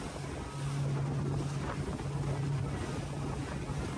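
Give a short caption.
Small open motorboat running at speed: a steady engine drone that swells and fades, with wind buffeting the microphone and water rushing past the hull.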